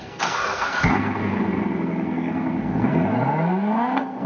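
Cold start of a C7 Corvette's V8 through a newly fitted Corsa valved axle-back exhaust: the starter cranks briefly, the engine catches about a second in with a loud flare and settles to a steady idle, then revs rise about three seconds in and drop back near the end.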